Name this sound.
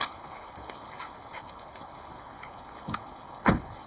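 car door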